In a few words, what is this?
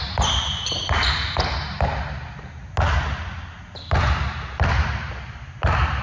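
basketball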